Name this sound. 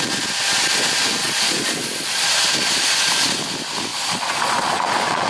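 tractor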